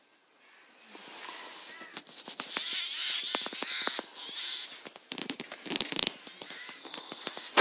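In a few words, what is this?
footsteps on leaves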